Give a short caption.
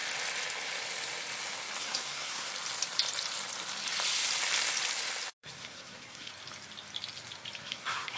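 Battered shark pieces deep-frying in hot oil in a wok.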